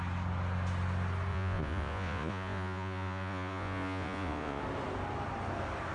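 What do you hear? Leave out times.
Steady low rumble of motor vehicle traffic.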